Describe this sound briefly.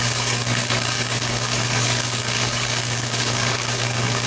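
Electric arc welding on steel: the arc's continuous sizzling crackle with a steady low hum under it, running without a break.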